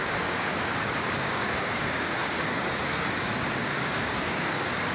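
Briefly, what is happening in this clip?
Waterfall pouring down close by.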